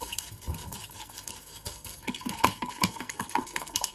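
Metal spoon beating raw eggs in a glass measuring jug, clinking rapidly and steadily against the glass several times a second.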